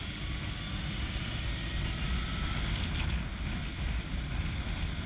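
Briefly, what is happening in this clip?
Motorcycle riding along a street.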